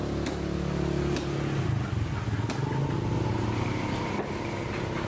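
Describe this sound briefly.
A motor engine running steadily, its pitch drifting up and down, with scattered sharp knocks of a cleaver chopping fish on a wooden block.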